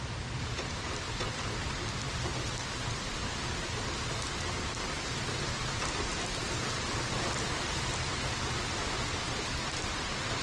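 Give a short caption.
Rain falling steadily, a dense even hiss with scattered sharp ticks of drops striking close by.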